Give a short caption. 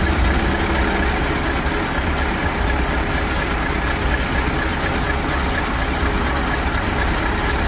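Road vehicles, among them a lorry, idling in a queue at a closed level crossing: a steady low engine rumble with a faint hum.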